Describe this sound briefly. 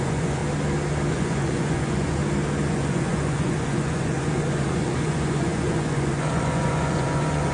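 CNC machining center milling steel.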